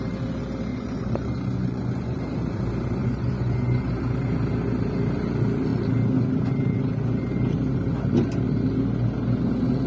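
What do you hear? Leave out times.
Diesel engine of a fully loaded Mitsubishi dump truck running steadily at low revs as the truck moves slowly over soft, muddy ground.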